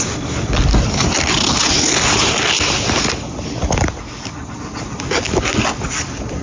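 Card binder being handled and opened: scraping and rustling as the strap comes off and the cover swings open, with a few sharp clicks and a knock about three and a half seconds in.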